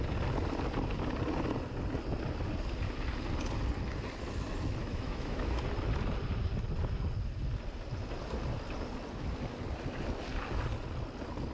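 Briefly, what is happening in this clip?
Wind buffeting the microphone of a helmet or bar-mounted camera on a mountain bike riding down a dirt and gravel trail, with the tyres rolling over the ground and frequent knocks and rattles from the bike.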